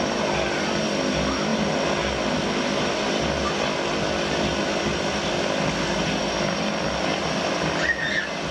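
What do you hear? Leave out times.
Beechcraft King Air C90A's twin Pratt & Whitney PT6A turboprops running at taxi power: a steady propeller drone with a thin high turbine whine over it.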